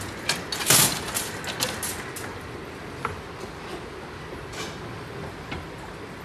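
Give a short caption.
Wire shopping cart clattering and rattling as it is rolled onto a cart escalator.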